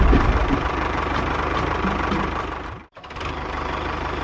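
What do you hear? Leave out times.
Tractor engine running with a steady knock.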